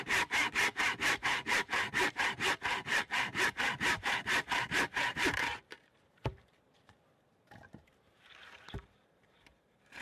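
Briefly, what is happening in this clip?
Frame saw cutting through a log in fast, even back-and-forth strokes.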